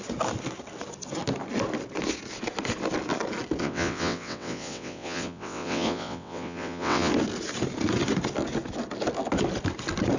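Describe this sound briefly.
A cardboard router box being opened and handled by hand: irregular rustling, scraping and small knocks of cardboard and paper as a white inner box is slid out of the printed outer box.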